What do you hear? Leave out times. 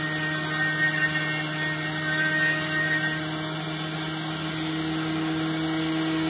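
Flex-shaft rotary tool running at high speed with a steady whine, drilling out the centre hole of a replacement chainsaw trigger to a larger diameter.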